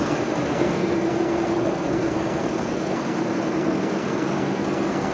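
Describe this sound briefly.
Richpeace 166 multi-needle quilting and embroidery machine running steadily, loud, with a constant hum under its stitching noise.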